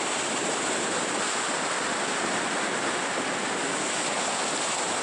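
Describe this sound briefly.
Small waves breaking and washing up onto a sandy beach.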